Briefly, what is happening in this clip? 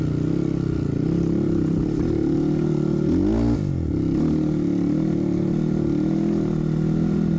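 Kawasaki KLX dirt bike's single-cylinder engine running under load, revving up and down several times as the throttle is opened and closed.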